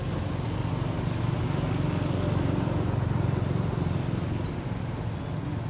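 Low steady rumble of passing motor traffic, swelling over a couple of seconds in the middle and easing off again.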